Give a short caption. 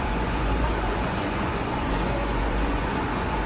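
Steady running noise of industrial machinery in a carbonization furnace plant: a constant deep rumble with an even mechanical din and a faint steady whine.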